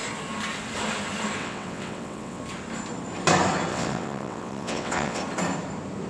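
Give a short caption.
Demolition excavators at work: a steady engine running under clanks and crashes of concrete and metal debris.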